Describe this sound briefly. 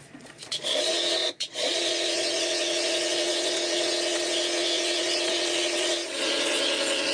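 Bosch Fontus 18V cordless pressure washer's electric piston pump running with a steady whine.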